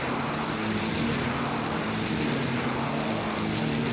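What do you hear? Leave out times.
Electric motors and propellers of an FPV model aircraft, heard through its onboard camera.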